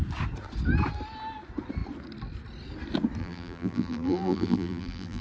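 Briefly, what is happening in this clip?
Small plastic cruiser skateboard rolling on the concrete floor of a skate bowl, an uneven low rumble with scattered sharp clicks from the wheels and board.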